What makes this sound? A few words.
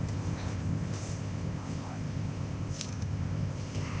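background rumble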